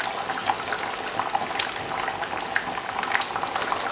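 Thickened Kerala fish curry simmering in a clay pot on the stove: a steady bubbling with many small irregular pops.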